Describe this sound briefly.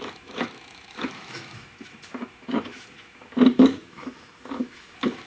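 An electric vacuum pump being handled and held against a car's firewall for a test fit: irregular knocks, clicks and scrapes of metal against sheet metal and plastic trim.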